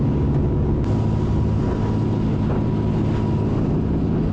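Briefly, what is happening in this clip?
Charter fishing boat's engine running steadily at cruising speed, a loud, even drone with the rush of the wake along the hull.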